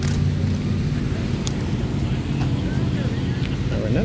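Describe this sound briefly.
A car engine idling steadily close by, with people talking in the background and a few faint knocks.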